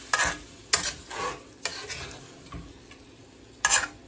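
Metal spoon stirring chicken wings in an aluminium wok, scraping and knocking against the pan about six times, with the loudest knock near the end. A steady sizzle of the hot pan and liquid runs underneath.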